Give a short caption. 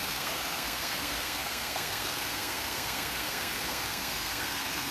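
Small waterfall pouring steadily into a pond: a constant, even rush of splashing water.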